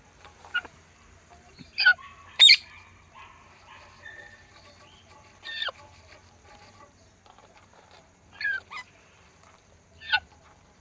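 Parrots calling: about seven short, sharp squawks, each sliding down in pitch, the loudest about two and a half seconds in, with softer chattering between them.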